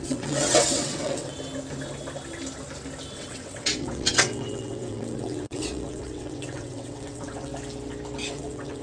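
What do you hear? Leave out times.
Fish curry simmering and bubbling in a steel pan, with a few sharp metal clanks of the lid and slotted spoon against the pan.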